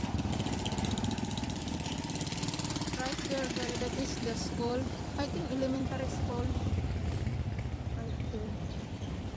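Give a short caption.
Street traffic.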